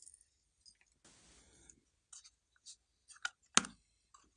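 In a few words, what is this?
slime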